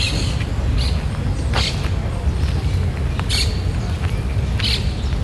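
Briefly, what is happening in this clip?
Street ambience with a steady low rumble, over which small birds give short high chirps about half a dozen times.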